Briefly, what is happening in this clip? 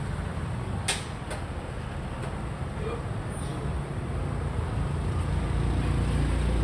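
A few sharp, isolated clacks of a Xiangqi piece set down on a wooden board and a chess clock button being pressed.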